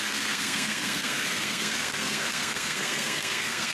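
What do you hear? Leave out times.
Model trains running on a toy and N-gauge layout: a steady, even running noise from motors and wheels on track.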